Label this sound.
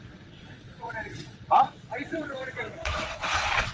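speech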